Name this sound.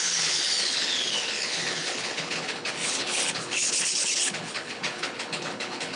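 power sander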